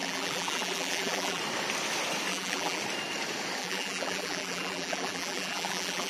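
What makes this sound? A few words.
spring water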